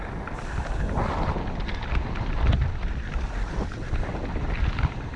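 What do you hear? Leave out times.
Wind buffeting a helmet-mounted camera's microphone as a mountain bike descends at speed, with a constant low rumble and many sharp clatters and knocks from the tyres and bike over a rocky trail.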